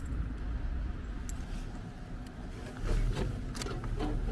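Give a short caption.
Coins clinking and clicking against metal at a drink vending machine, a quick run of sharp metallic clicks.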